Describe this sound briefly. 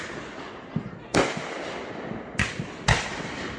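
Aerial fireworks bursting overhead.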